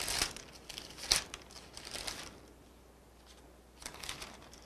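Pages of a Bible being turned by hand: several short rustles of thin paper, with one sharp tick about one and a half seconds in.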